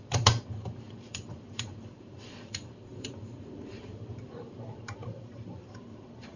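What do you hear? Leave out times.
Front-panel controls of a Hameg HM207 oscilloscope being turned by hand.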